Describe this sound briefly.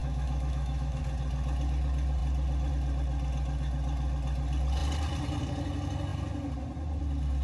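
Chevrolet K10's 350 small-block V8 running steadily, the truck lifted.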